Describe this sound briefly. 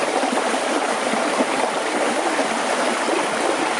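Shallow woodland stream running over rocks between ice and snow, a steady rushing babble; it has been flowing again since a thaw.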